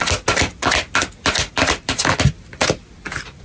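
A deck of oracle cards being shuffled by hand: a quick run of sharp card snaps and flicks for about three seconds, then softer, sparser card sounds.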